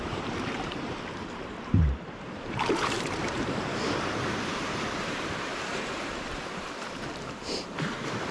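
Shallow ocean surf washing and sloshing steadily around the legs of a wading angler, with a splash just after two and a half seconds in. A brief low thump about two seconds in is the loudest moment.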